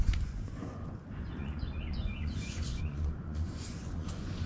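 Low, steady outdoor background rumble, with a small bird chirping a quick run of short high notes about one and a half seconds in. A couple of light clicks at the start.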